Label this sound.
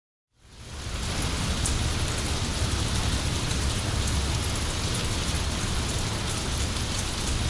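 noise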